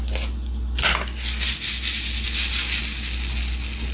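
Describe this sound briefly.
Diamond painting: plastic resin drills clicking and rattling in a plastic drill tray and the drill pen tapping them onto the canvas, in scattered small clicks.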